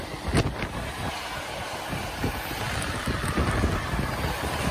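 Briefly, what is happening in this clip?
Freight train of car-carrier wagons rolling past at close range: steady noise of steel wheels running on the rails.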